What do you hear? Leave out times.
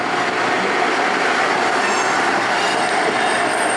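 A three-car KiHa 11 diesel railcar train rolls slowly past.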